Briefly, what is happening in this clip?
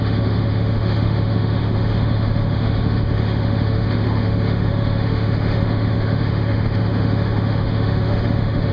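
Sailboat's engine running steadily under way, a constant low hum, with water rushing along the hull.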